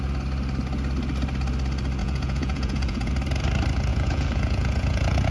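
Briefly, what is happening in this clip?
New Holland 3630 tractor's diesel engine running.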